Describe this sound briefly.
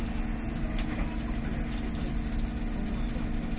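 Steady running noise inside an X2000 high-speed train carriage at speed: a constant low roar of the wheels and running gear, with a hum of a few steady tones.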